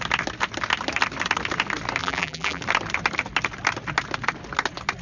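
Crowd applauding: many hands clapping in quick, irregular claps.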